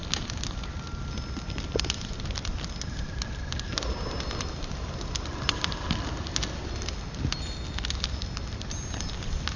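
Layered ambience soundscape: a steady low rumble under scattered crackling clicks and brief, high, thin ringing tones that come and go.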